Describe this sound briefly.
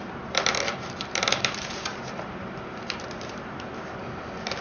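Flat reed lashing rustling and scraping against a reed basket rim as it is worked under the rim and pulled tight.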